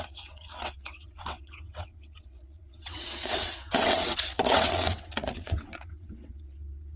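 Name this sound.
frost scraping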